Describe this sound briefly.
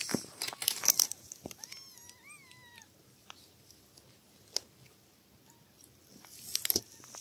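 Newborn kittens suckling at their mother cat's teats: irregular smacking and clicking of nursing mouths.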